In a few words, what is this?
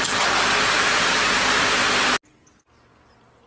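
traffic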